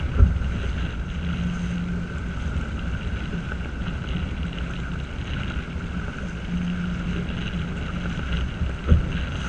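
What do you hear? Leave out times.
Wind buffeting the microphone over the rush of water along the hull of a small sailing yacht under sail, steady throughout, with a few faint knocks.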